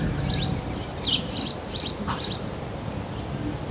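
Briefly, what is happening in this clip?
Birds chirping in short repeated bursts.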